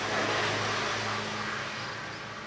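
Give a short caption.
Two motor vehicles passing one after the other.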